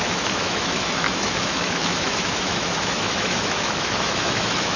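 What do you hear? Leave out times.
Rain falling steadily, a dense even patter with an occasional sharper drop.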